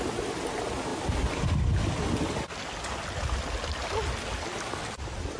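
Steady rush of a rocky mountain stream, with a few low rumbling bumps on the microphone, loudest about one and a half seconds in.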